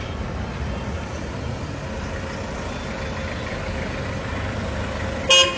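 Street traffic: vehicle engines running as a pickup truck approaches. Near the end comes one short, loud car horn beep, the loudest sound.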